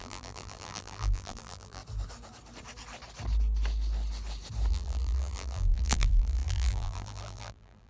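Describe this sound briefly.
Pencil scribbling fast looping strokes on paper close to the microphone, a steady scratchy rubbing.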